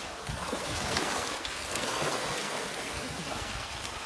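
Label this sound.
waves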